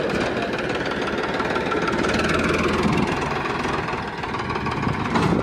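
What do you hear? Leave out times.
Farmtrac 45 tractor's diesel engine running under load as it pulls a thresher through soft sand.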